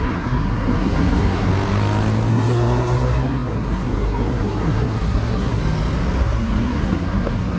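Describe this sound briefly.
Street traffic on a busy city avenue: cars, buses and motorcycles going by under a steady low rumble.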